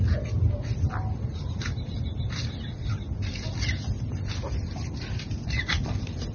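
Native chickens in a coop making a few faint short clucks and calls, with scattered light ticks and one sharp click about three and a half seconds in.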